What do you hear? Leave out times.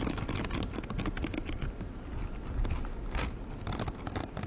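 Grey spiky silicone scrubbing gloves rubbed and scratched over a microphone's metal mesh grille: a dense, continuous crackle of tiny clicks and scratches close to the mic.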